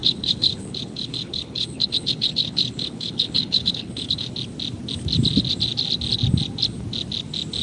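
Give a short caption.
Insects chirping steadily.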